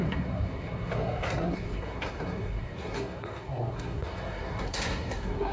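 Scattered light knocks and clicks from an air conditioner outdoor unit being handled and shifted on its metal wall bracket, with a few short scraping noises.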